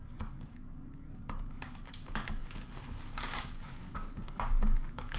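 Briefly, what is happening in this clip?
Hands tearing open a sealed hobby box of Upper Deck Series 1 hockey cards and pulling out the foil-wrapped packs: irregular crinkling and tearing of wrapper and cardboard, in short bunches of rustles.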